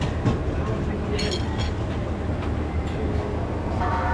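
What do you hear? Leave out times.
Busy market-bar ambience: a steady low hum under background voices, with scattered clinks of plates and cutlery.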